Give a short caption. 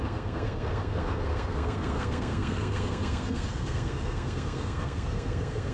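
Container freight train's wagons rolling past close by.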